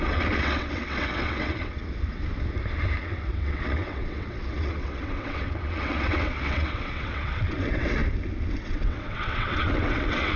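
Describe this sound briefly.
Wind rumbling over an action camera's microphone while skis or a snowboard carve down firm, packed snow, the edges scraping and hissing in swells with each turn.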